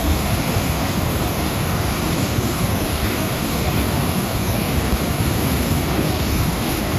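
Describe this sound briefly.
Kolufossar waterfalls in Kolugljúfur canyon: a loud, steady rush of water pouring over basalt ledges into the gorge, an unbroken roar with no other sound over it.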